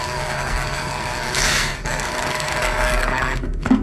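Cordless drill/driver motor running steadily as it drives screws back into the plastic housing on a two-stroke trimmer's carburetor, then stopping about three and a half seconds in, followed by a sharp click.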